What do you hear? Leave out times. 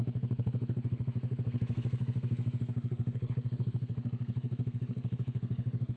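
A Yamaha Aerox 155's single-cylinder engine runs through an aftermarket F2Racing stainless-steel full-system exhaust with a deep bass note.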